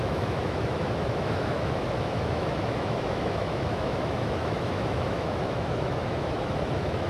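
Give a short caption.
Mountain stream rushing steadily, an even hiss of running water.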